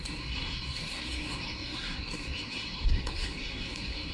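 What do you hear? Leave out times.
Light clicks and taps of a screwdriver and saw chain while the chain tension is set on a Husqvarna 450 Rancher chainsaw.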